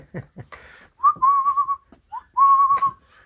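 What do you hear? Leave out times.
A person whistling three warbling, high notes, each starting with a short upward slide.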